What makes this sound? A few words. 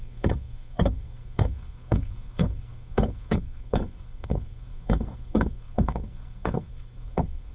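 kinetic sand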